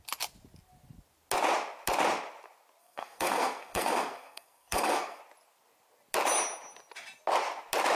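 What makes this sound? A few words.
pistol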